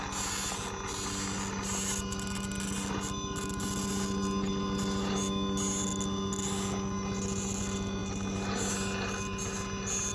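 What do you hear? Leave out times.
Radio-controlled rock crawlers' brushless electric motors whining at crawling speed, a steady hum that shifts in pitch with the throttle.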